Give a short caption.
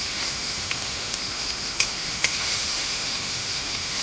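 Night insects, crickets chirping in a steady, fast pulsing trill. A few sharp knocks sound over it.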